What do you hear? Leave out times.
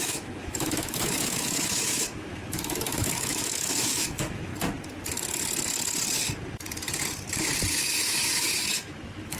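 Wood lathe spinning a large log blank while a hand turning tool cuts into it, a loud rough shaving and scraping noise over the lathe's running motor as the dark outer wood is turned away.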